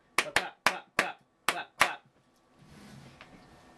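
Hand clapping: about seven sharp claps in quick, uneven succession over two seconds.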